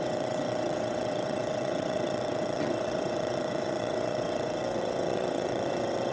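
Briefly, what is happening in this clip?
Vacuum pump running with a steady hum while it draws suction through a Buchner funnel filtration setup.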